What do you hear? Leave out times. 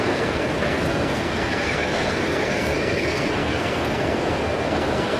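Freight cars of a CSX trash train loaded with waste containers rolling past steadily, steel wheels clicking over the rail joints.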